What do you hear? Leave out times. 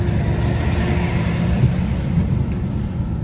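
Car driving slowly on a wet road, heard from inside the cabin: a steady low engine and road rumble with a hiss of tyres on the wet surface that swells and fades.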